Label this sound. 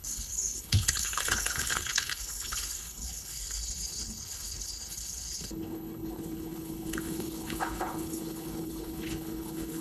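coffee grinder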